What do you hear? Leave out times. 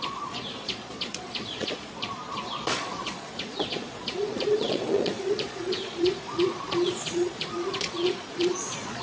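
Birds calling.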